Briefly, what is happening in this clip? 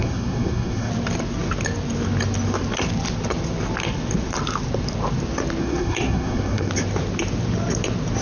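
Close-miked chewing of a tender fried meat chop dipped in soy sauce, with many small wet mouth clicks.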